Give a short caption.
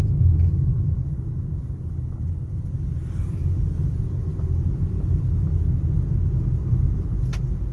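Steady low rumble of a car driving on a paved road, heard from inside the car: engine and tyre noise, with a few faint clicks.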